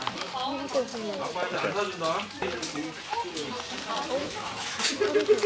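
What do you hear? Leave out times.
Two people talking while small cardboard blind boxes are handled and opened by hand, with a few short clicks and scrapes of the packaging among the voices.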